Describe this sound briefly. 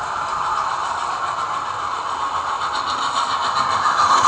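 OO-scale model trains running through the station: a steady whirring rumble of wheels and motors on the track.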